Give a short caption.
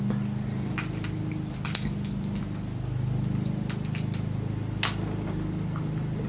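Cooked snow crab leg shells snapped and picked apart by hand: a few sharp cracks.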